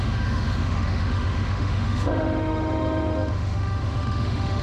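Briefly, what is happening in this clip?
CSX freight train's diesel locomotives passing close by: a loud, steady rumble of the engines and wheels on the rails, with a fine rhythmic pulse.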